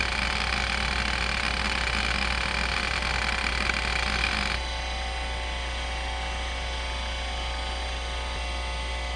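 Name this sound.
hard drive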